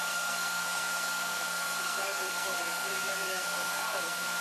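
Electric motor of a generator test rig running steadily at idle, a continuous whir with one constant high-pitched whine. Faint voices murmur underneath.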